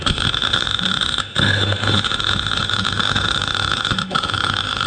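MIG welder arc crackling steadily as weld is run onto a holed Volvo Penta MD1B cylinder head, breaking off briefly twice, about one and a half seconds in and again about four seconds in.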